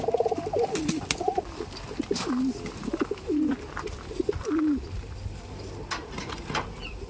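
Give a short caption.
Domestic pigeons cooing in an aviary, many short overlapping coos throughout, with a few sharp clicks in between.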